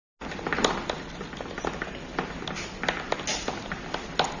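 Homemade fabric paint being stirred in a small glass jar with a paintbrush handle: faint, irregular clicks and taps of the stirrer against the glass.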